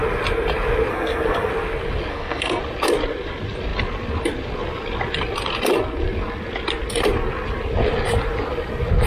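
A bicycle rolling along asphalt: steady tyre and wind noise with a faint steady hum, broken by a dozen sharp clicks and rattles as the bike jolts over bumps, the loudest about 3 and 6 seconds in.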